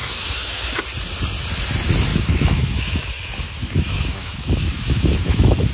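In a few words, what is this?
rustling vegetation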